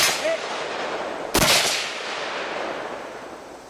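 Two 5.56 AR-15 rifle shots about a second and a half apart, each sharp crack followed by a long echo that dies away. About half a second after the first shot comes a faint short ring, the steel target being hit.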